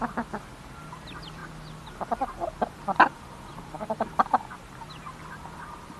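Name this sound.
chicken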